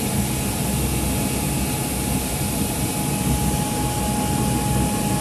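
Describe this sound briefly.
Radonett A1UV radon aerator running.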